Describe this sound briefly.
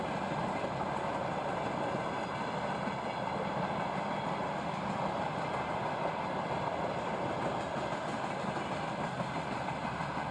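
A freight train's open gondola wagons rolling steadily past, steel wheels running on the rails.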